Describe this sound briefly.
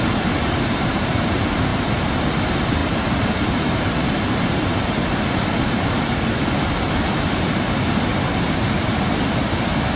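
Rain-swollen canal in flood pouring over a stone weir and churning white below it: a steady, unbroken rush of water.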